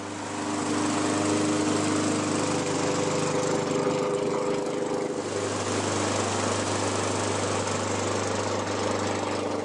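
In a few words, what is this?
lawn mower engine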